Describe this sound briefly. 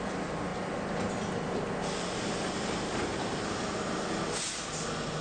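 New York City Subway train standing at a platform with a steady hum as its doors close.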